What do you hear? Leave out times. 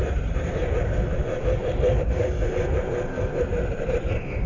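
Scroll saw running with a steady low hum, its reciprocating blade cutting through a wooden panel in two long stretches.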